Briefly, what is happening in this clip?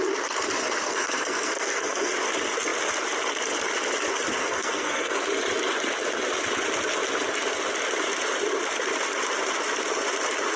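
Water rushing and splashing steadily in a concrete water tank, an even, unbroken noise.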